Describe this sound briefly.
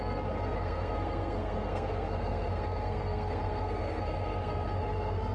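Irish Rail class 071 diesel-electric locomotive, an EMD two-stroke V12, running slowly past at close range: a deep, steady engine rumble with a constant high whine on top.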